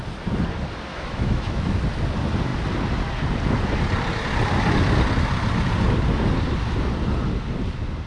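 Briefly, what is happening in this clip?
Wind buffeting the microphone.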